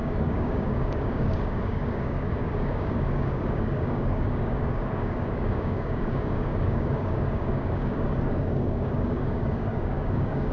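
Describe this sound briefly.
Steady low road noise of a car being driven at a steady pace, tyres and engine running evenly, with a faint click or two.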